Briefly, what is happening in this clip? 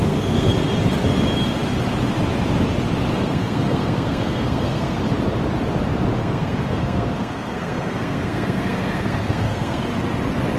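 A Chikuho Electric Railway 3000-series electric tram passes over steady road traffic noise.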